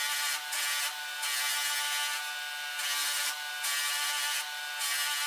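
Dayton bench motor spinning a 320-grit sandpaper sanding mop, running with a steady whine, while a faceted wood block is pressed against the mop in short repeated strokes, each adding a hissing sanding noise. The audio is sped up threefold.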